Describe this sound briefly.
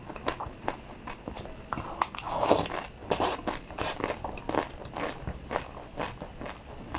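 Biting into and chewing a frozen chocolate-coated pink donut-shaped sweet.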